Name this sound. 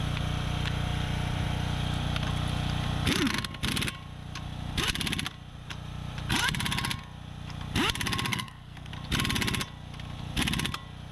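impact wrench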